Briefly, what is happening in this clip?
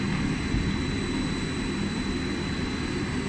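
Veneer rotary lathe and veneer clipper line running: a steady mechanical din with a constant high whine.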